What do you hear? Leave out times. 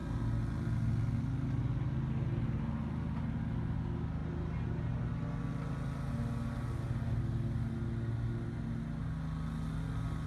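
2003 Great Dane 52-inch stand-on mower's engine running steadily at working speed with the blades cutting tall grass, under load.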